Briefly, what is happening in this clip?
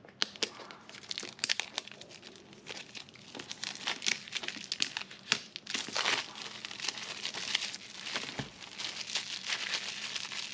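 Clear plastic shrink wrap being peeled off a small cardboard box and crumpled by hand.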